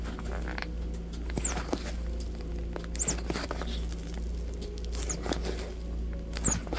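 Leather-gloved hands squeezing and flexing a warm rubber Traxxas RC tire on its plastic rim: scuffing and creaking with several short high squeaks that fall in pitch, over a faint steady low hum. The glued bead is still holding to the rim.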